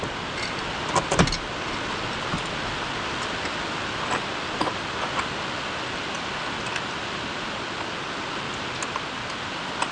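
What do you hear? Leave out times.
Scattered metallic clinks and knocks of hand tools and parts during work on an engine mount, over a steady background hiss.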